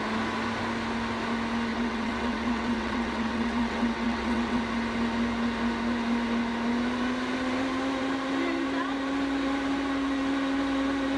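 SMEG countertop blender running steadily, blending milk and berries into a smoothie. Its motor hum creeps slowly higher in pitch over the run.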